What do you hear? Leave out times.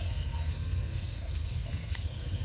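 Steady high-pitched drone of forest insects over a low rumble, with a few short chirps.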